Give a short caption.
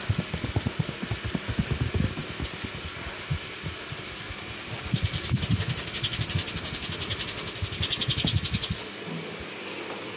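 Fingers scrunching, rubbing and pulling through damp hair close to the microphone.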